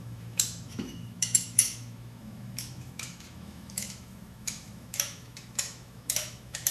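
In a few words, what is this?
spanner wrench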